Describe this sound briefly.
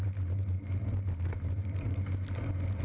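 Steady low rumble of a bicycle ride over wet city streets, picked up by a GoPro camera mounted on the seat post: road vibration and wind on the camera, with muffled city traffic and a few short knocks.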